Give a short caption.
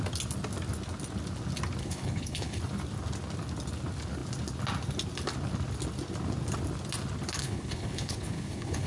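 Wood fire crackling, with irregular sharp pops and snaps, a few louder than the rest, over a steady low bubbling of a lidded pot boiling on the fire.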